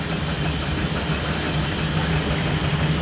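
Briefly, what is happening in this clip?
Steamer Leviathan's steam engine running under way: a steady low mechanical hum that grows slightly louder as the boat is brought up to speed.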